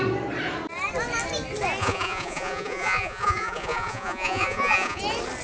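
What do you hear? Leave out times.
Young children's voices.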